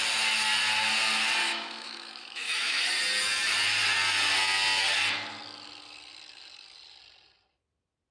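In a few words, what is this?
angle grinder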